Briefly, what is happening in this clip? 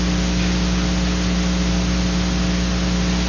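Steady hiss with a low electrical mains hum from the recording and sound system, with no voice.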